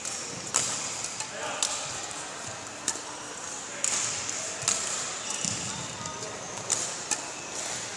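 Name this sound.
badminton racket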